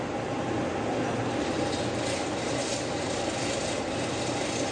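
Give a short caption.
Manual chain hoist being hand-operated to lower a heavy electric motor: irregular metallic clicking and chain rattle, over a steady mechanical hum with a few held tones.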